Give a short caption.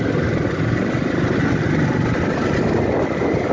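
A small motorcycle's engine running as the bike is ridden at low speed.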